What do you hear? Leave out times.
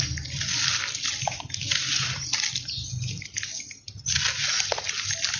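Lumps of dry red dirt crushed and crumbled by hand into a basin of muddy water: gritty crumbling and grains falling into the water, with sloshing and splashing.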